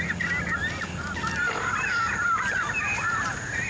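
Neotropic cormorants calling at their nesting colony: a continuous chatter of many short, overlapping squawks.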